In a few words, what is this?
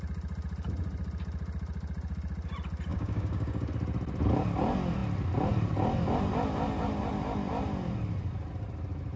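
motorcycle engine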